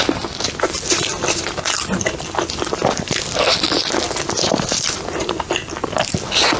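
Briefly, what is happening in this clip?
Close-miked eating sounds: biting into a soft, cream-filled matcha cake and chewing it, with many irregular mouth clicks and smacks.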